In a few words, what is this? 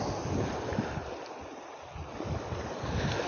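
ocean waves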